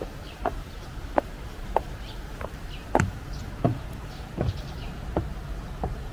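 Footsteps of someone walking at a steady pace, about one and a half steps a second, on hard garden paths and a small wooden footbridge; a few steps land with a heavier thump.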